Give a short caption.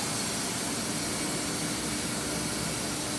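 Steady hum and hiss of running factory machinery.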